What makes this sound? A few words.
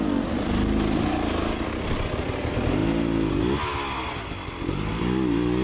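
dirt bike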